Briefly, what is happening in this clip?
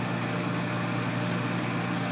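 Metal lathe running steadily with a steady hum while a single-point tool cuts a square thread under power feed.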